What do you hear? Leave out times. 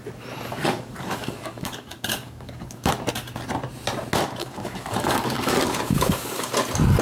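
Hasbro Battle Masters plastic action figures and their handheld controller bases being handled, giving irregular clicks and clatter of hard plastic.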